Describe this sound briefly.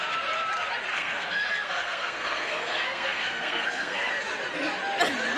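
A studio audience laughing steadily.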